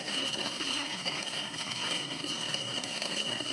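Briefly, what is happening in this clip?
Boiler circulating pump running loudly with a steady high whine, a noise taken as the sign that the pump is on its way out and will fail soon.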